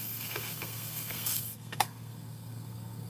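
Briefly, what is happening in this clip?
Air hissing in short bursts at a motorcycle tire's valve as it is inflated from an air hose.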